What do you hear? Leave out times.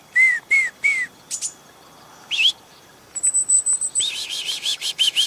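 Chickadees calling: several bursts of rapid, repeated call notes, with a few short high thin notes in between and quiet pauses separating the bursts.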